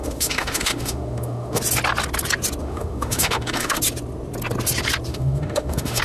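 Glitter header stickers and planner pages being handled: quiet, irregular paper rustles, crinkles and small taps over a faint low hum.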